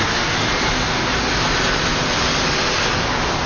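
Steady road traffic noise, with a flickering low rumble underneath.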